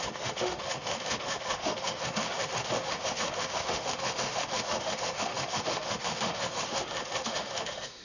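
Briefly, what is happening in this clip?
Black domestic sewing machine running, its needle stitching a folded seam through mekhela cloth.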